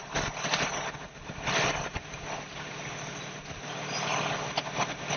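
Fire truck engine idling steadily with a low hum, under irregular knocks and short bursts of noise, the loudest about one and a half seconds in.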